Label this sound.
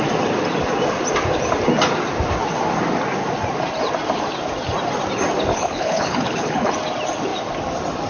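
elephant splashing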